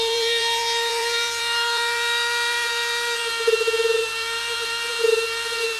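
Dremel rotary tool with a stone grinding bit running at a steady high-pitched whine as it grinds the edge of a foam-mat shield. Two short, louder rough patches come about four and five seconds in, as the bit bites into the foam.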